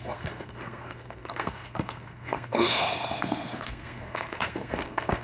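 Hands working at toy packaging: crinkling and scattered small clicks, with a short rustling tear about two and a half seconds in, as a box that won't open is wrestled with.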